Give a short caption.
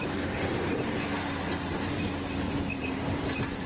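4x4 off-road vehicle's engine held at steady high revs, pulling hard on a climb, with a strong low rumble beneath.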